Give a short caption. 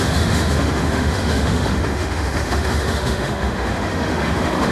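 Freight cars of a CN freight train rolling past close by.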